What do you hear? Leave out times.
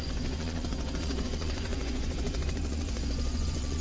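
A loud, steady low engine drone with a constant hum that does not change.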